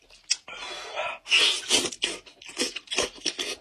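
Cooked goat-head meat being torn apart by hand, two longer wet ripping stretches about a second and two seconds in. Around them come close-miked mouth sounds of chewing and lip-smacking as short clicks.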